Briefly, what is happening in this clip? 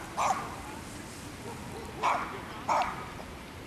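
A dog barking in short, sharp barks that come in small groups.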